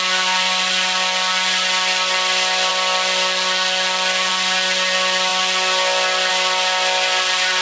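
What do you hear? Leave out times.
T-Motor U13 100kV brushless motor spinning a 29-inch three-blade carbon propeller at full throttle on 12S: a steady, unchanging low buzz with many overtones. It is a sustained full-power endurance run.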